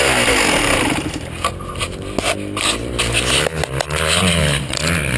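Yamaha YZ125 two-stroke engine running. Its pitch falls away from high revs at first, then rises and falls in short blips, with several sharp clicks and knocks close to the handlebar-mounted camera.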